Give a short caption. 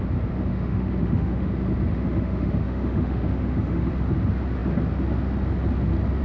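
Steady road and engine noise inside a moving car's cabin at highway speed: an even low drone of tyres and engine.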